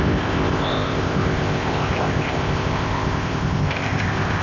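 Steady street traffic noise: a continuous low rumble of passing vehicles, with no single event standing out.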